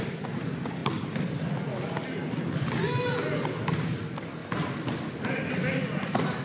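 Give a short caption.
Basketball dribbled on a hardwood gym floor, repeated bounces among running footsteps, with players and spectators calling out, echoing in the large hall.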